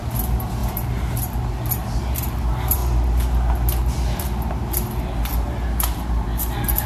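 Someone walking: light metallic clicks and jingles, about two or three a second, over a steady low hum.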